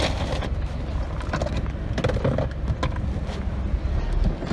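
Low rumble of an idling car, with bumps and rustling from the phone being handled against the microphone.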